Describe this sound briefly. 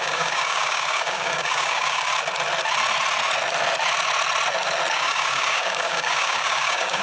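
Sinclair ZX Printer running as it prints onto its aluminium-coated spark paper: a continuous mechanical buzz and rattle that repeats in an even pattern, with the paper feeding out steadily.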